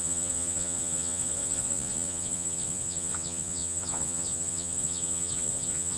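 Insects trilling in a steady, unbroken high-pitched drone, with faint short ticks repeating a few times a second through the middle.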